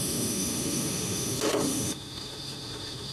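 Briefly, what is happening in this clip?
Crickets chirping steadily.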